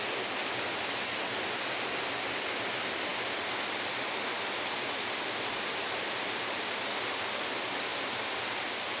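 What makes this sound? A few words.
waterfall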